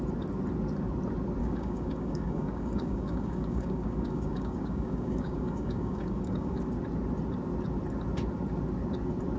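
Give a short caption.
A cat lapping water from a glass bowl, a continuous run of quick, wet laps.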